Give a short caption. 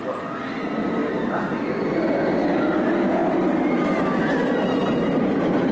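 Bolliger & Mabillard inverted roller coaster train running over its steel track close by.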